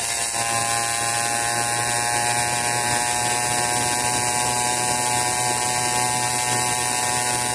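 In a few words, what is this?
minibike engine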